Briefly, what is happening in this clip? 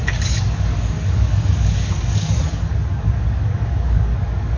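A steady low hum runs through a kitchen.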